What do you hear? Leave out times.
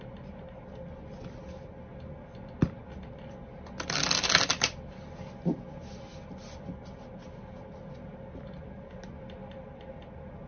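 Oracle cards being handled and shuffled by hand.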